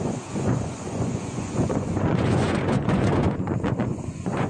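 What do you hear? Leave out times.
Cyclone wind gusting hard against the microphone in uneven gusts.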